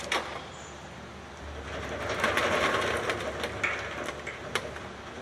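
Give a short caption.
Hard fried peneram rings clattering and sliding down a stainless steel chute as a gloved hand sweeps them off a perforated metal tray.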